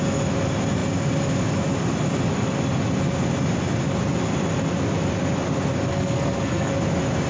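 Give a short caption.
Steady machine drone of airport ground-service equipment, with a constant mid-pitched whine over a noisy rumble.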